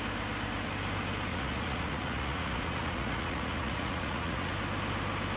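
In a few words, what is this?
diesel engine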